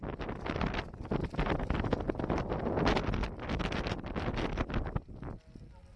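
Wind buffeting the microphone in loud, gusty rushes that die down near the end.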